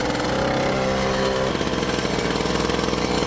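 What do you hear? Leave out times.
Two-stroke petrol cut-off saw engine fitted to a ride-on toy car, running hard while the car drives.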